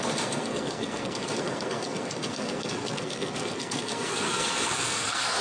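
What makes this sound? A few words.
rain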